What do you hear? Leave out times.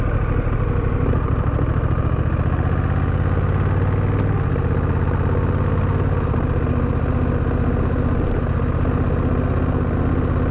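Honda Rebel 1100's parallel-twin engine running steadily at low revs.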